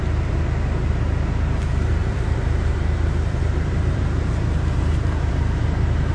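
Steady low rumble of car cabin noise, heard from inside the car.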